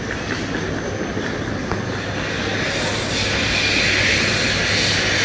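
Steady low hum of an airport terminal, with a hissing rush starting about two and a half seconds in, typical of a drinking-water refill station running water into a bottle.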